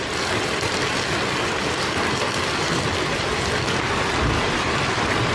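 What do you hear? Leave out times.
A thin stream of water from a samovar tap pouring into a glass jar packed with shredded cabbage salad, a steady trickling splash.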